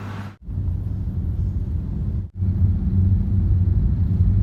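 Low, steady road rumble of a car driving, heard from inside the cabin. It stops suddenly near the end.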